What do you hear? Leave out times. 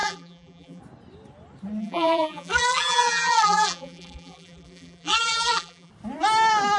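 Goats bleating again and again.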